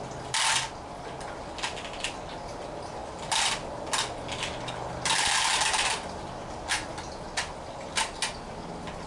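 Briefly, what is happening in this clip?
Small plastic wind-up toy being wound by hand: short, irregular bursts of ratchet clicking as the winder is turned in spurts.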